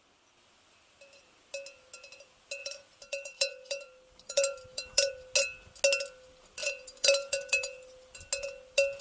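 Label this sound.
cowbell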